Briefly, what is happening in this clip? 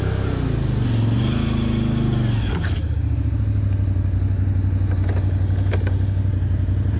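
Can-Am Outlander XMR 570 ATV's V-twin engine revving up and down as it ploughs through muddy water, with splashing spray on top.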